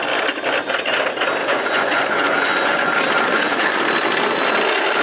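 Anchor chain rattling and clanking over the bow windlass as the anchor is hauled up, a dense run of metallic clicks that grows louder near the end.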